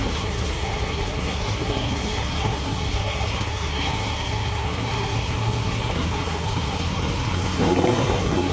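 Motorcycle engine running steadily at road speed through curves, with wind rushing over the microphone. A faint whine slowly falls in pitch, and there is a brief louder patch about seven and a half seconds in.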